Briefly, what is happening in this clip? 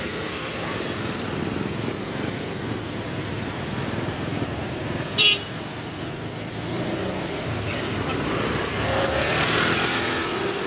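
Road traffic: cars and motorcycles running past on a busy street.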